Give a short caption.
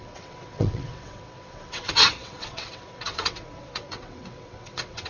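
An aluminium LED grow-light bar rubbing and scraping against a glass shelf and cabinet frame as it is handled into place, with a few sudden knocks and clicks.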